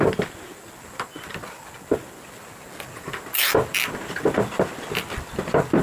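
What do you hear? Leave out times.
Nylon cable tie being looped around a power cable and pulled tight as a strain relief, with scattered short rasps and clicks from the tie and from handling the cable in a wooden box.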